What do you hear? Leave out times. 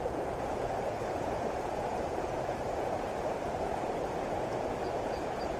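Shallow creek water rushing steadily over a low rock dam and riffle.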